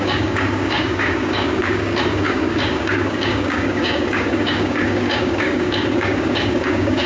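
Traditional stone flour mill running: the millstones grinding wheat with a steady rumble, over a rapid, even clacking of about three or four knocks a second.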